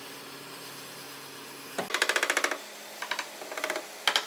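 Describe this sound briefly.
A steady hum.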